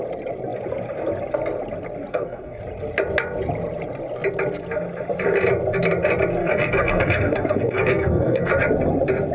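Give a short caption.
Muffled underwater noise inside a water-filled tank: a steady rush.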